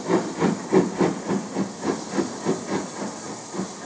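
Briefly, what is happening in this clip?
LNER K4 three-cylinder steam locomotive starting a train.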